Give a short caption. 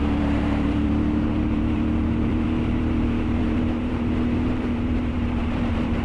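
A motor vehicle's engine running on the move over a heavy low rumble.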